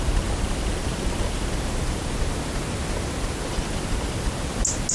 Soundscapes > Nature
20250907 06h33m30 Gergueil Bird
Subject : Ambience recording of Gergueil, at the start of "Brame" season (Stags shouting). My uncle saw some that boars digged a fair bit around fields and so I was trying to record that. Date YMD : 2025 September 07 19h53 Location : Gergueil 21410 Bourgogne-Franche-Comté Côte-d'Or France. GPS = 47.23784608300959, 4.822730587340072 Facing NW. Hardware : Zoom H2n with a sock as a windcover. Held up in a tree using a Smallrig magic arm. Weather : Processing : Removing 1 gain on side channels. Trimmed and normalised in Audacity. Notes : That night, I recorded with 4 microphones around the village.
MS-RAW, H2n, Cote-dOr, France, MS, Bourgogne, night, Zoom, rural, country-side, 21410, countryside, Bourgogne-Franche-Comte, Gergueil